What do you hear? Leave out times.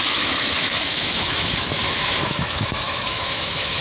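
Model DB class 139 electric locomotive running on toy track with its wagons: a steady electric-motor whirr and whine with wheels clicking on the rails. It swells and fades as the train goes round the loop past the camera.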